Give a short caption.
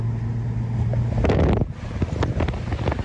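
Straight-piped Ford Focus ST engine and exhaust heard from inside the cabin, droning at a steady pitch.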